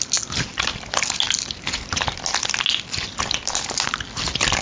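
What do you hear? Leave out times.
Clear water-glue slime being poked, pressed and squished by hand.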